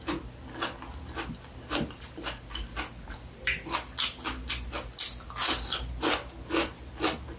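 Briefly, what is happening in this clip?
Close-up chewing and biting of stuffed bell-pepper cups: a run of sharp, wet crunches and mouth clicks.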